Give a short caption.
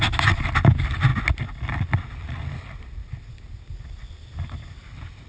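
Snowboard sliding and turning through deep fresh powder, a rushing swish that swells and fades with the turns, with wind on the microphone and a few sharp knocks.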